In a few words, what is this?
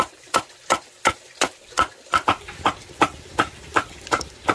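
machete chopping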